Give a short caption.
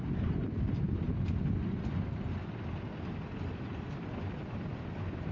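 Steady rush of whitewater rapids, with wind buffeting the microphone.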